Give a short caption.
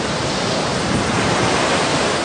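Surf washing onto a sandy beach, mixed with wind buffeting the microphone.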